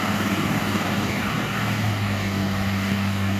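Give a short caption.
Diesel dually pickup engine running at steady raised revs as the truck tries to drive out of mud.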